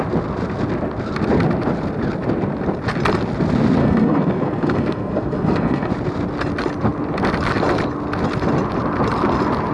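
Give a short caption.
Wind buffeting the microphone and road rumble from a moving Superpedestrian electric scooter, with repeated knocks and thumps from bumps in the road surface. The noise comes in uneven surges, loudest a little before the two-thirds point.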